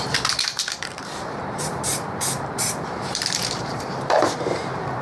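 A few quick, short bursts of spray from an aerosol spray-paint can, among clicks and knocks of cans being handled, with a sharper knock about four seconds in.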